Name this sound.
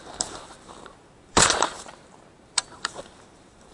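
shotgun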